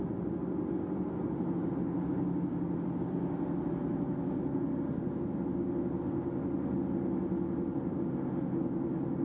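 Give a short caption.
Steady road noise of a car driving at highway speed: tyres on pavement and engine running evenly, with a faint steady hum.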